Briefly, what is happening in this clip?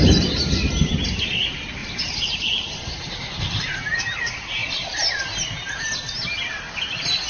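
Small songbirds chirping and twittering, many short high calls overlapping throughout.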